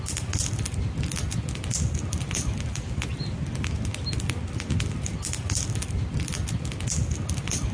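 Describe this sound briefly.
Wood fire crackling.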